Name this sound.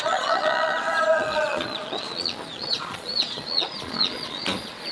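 rooster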